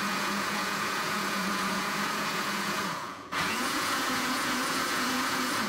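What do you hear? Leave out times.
Countertop blender motor running loud and steady, blending a thick smoothie.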